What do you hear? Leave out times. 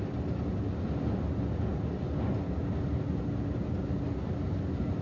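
Long escalator running under a rider: a steady mechanical rumble and rattle of the moving steps and drive, with a low hum.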